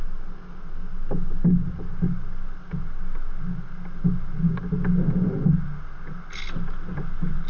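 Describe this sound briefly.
Knocks and thumps on a Malibu sit-on-top kayak's hull and deck gear, heard through a camera mounted on the deck, over water lapping against the hull.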